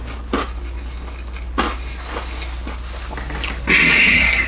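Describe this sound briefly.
Close-up chewing of a buttermilk biscuit sandwich filled with fried shrimp.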